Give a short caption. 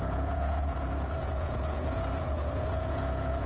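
Dirt-track slingshot race car's engine running hard at racing speed, heard from on board.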